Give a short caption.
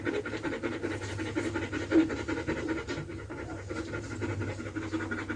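A Belgian Malinois bitch panting quickly and steadily, a sign that she is still in labour and tired, with another puppy still to come.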